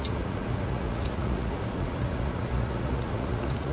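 A few faint, light clicks of tweezers touching the pocket-watch movement as the ratchet wheel is lined up, over a steady low hum.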